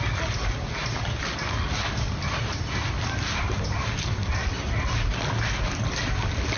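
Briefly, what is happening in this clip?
Footsteps on grass as someone walks with a phone, over a steady low rumble of handling and wind on the phone's microphone, with faint distant voices now and then.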